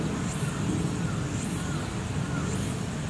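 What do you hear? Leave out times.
Outdoor ambience: a steady low rumble.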